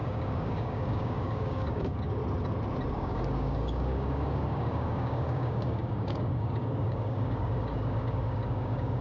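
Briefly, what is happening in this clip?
Semi-truck diesel engine heard from inside the cab, running steadily with a low drone as the truck rolls slowly over a dirt road.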